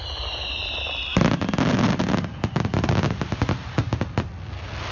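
Aerial fireworks: a whistle falling slightly in pitch, then a loud burst about one and a half seconds in, followed by a quick string of sharp crackling pops for about three seconds before it fades.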